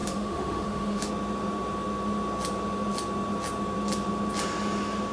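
A bobby pin is flicked across the bristles of a spoolie wand wet with root touch-up spray, giving faint light ticks, about seven over a few seconds. A steady faint hum runs underneath.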